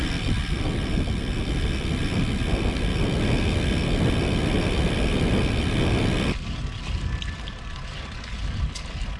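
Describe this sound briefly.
Wind rumbling over the action camera's microphone as the road bike rolls along at speed, with a steady high whine over the rumble.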